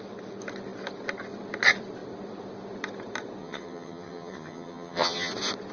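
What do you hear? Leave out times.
Fingers handling a small plastic scale-model truck and trailer.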